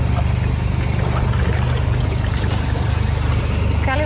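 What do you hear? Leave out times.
Water splashing and churning in a fish tank as many fish crowd the surface to be fed, over a steady low machine hum.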